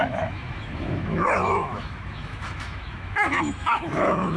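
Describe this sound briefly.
Several Siberian huskies play-fighting, barking and yipping.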